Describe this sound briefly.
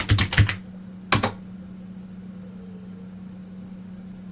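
Computer keyboard being typed.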